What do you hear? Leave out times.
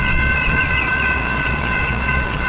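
Railroad grade-crossing signal ringing its steady warning tone while an approaching freight train rumbles low in the distance.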